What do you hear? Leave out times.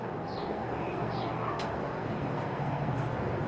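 Outdoor ambience with scattered short bird chirps over a steady rushing noise.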